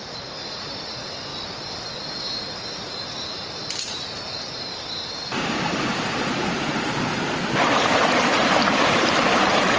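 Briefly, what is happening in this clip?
Shallow river water running.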